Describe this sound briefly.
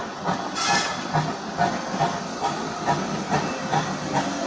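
Steam locomotive hissing steam.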